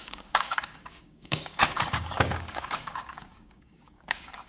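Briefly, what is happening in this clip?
Hard plastic clicks, taps and scrapes of a toy train engine being handled and turned over, its underside and battery cover fiddled with. The clicks come in irregular clusters with short quiet gaps between.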